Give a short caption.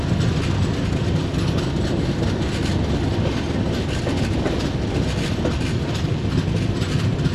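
A passenger express train running on its track, heard from aboard a moving coach: a steady, loud rumble of wheels on rails with the clickety-clack of rail joints.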